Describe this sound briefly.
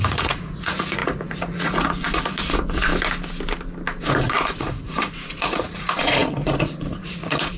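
Plastic pouch of Muc-Off tubeless sealant being squeezed by hand to empty it through the tyre valve, crinkling in many irregular crackles.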